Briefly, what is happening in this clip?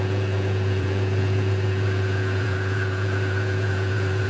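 Boxford lathe running steadily, a constant motor and gearing hum as it turns a small pin.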